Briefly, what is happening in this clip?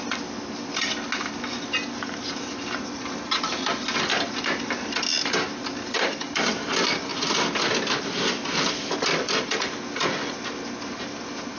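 Irregular clicks, taps and rattles of the front USB header cable and its plastic connector being pushed and threaded through a desktop computer case, coming in clusters over a steady low hum.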